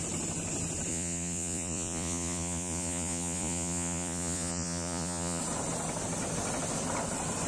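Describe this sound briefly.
Combine harvester running steadily while unloading wheat grain through its auger pipe into a tractor trolley: a dense, constant machine noise with a steady low hum and a high hiss over it.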